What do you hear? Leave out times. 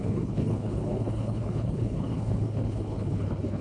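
Kawasaki Z900 SE's inline-four engine running under way on a ride, its pitch rising several times as it accelerates and dropping back between rises.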